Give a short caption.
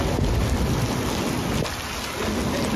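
Steady rain falling on a wet street.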